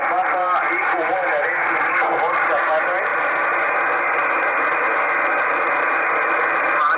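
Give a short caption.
Shortwave amateur radio receiver tuned to a single-sideband voice signal on the 20-metre band: a steady band of static hiss, sharply limited in pitch by the receiver's narrow filter.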